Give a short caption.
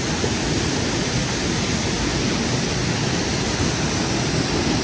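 Waterfall pouring into a rock pool: a steady, loud rush of falling and splashing water.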